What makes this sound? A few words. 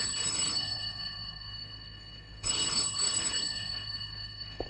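telephone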